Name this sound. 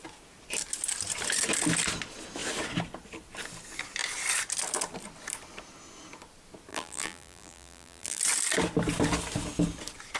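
drill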